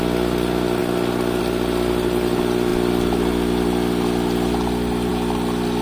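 Gaggia Classic Pro's vibratory pump buzzing steadily while hot water runs out of the open steam wand into a glass measuring cup: the steam-wand method of pre-infusion. The splash of water grows a little louder near the end.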